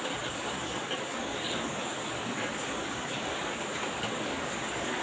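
Heavy rain falling outside, a steady even hiss, with one light click near the end.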